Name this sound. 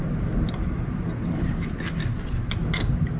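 wrench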